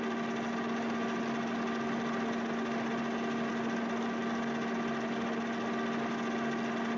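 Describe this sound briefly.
Giddings horizontal boring mill running steadily with a constant hum, its Woodruff keyseat cutter milling a keyway into an 8620 steel camshaft core.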